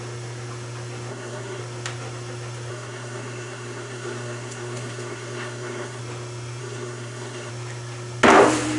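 Steady low electrical mains hum. About eight and a half seconds in comes a single loud, sudden sound that fades over about half a second.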